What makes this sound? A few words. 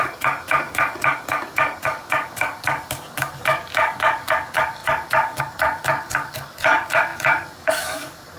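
knife chopping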